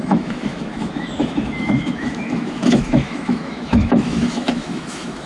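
Hand screwdriver tightening the mounting screws of a car window motor on its regulator inside a bare door: faint scattered clicks and small metal knocks, with a few sharper taps near the start, about two and a half seconds in and about four seconds in.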